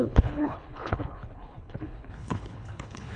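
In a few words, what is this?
tennis ball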